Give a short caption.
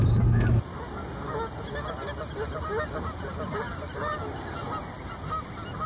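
A flock of birds calling, many short calls overlapping without pause.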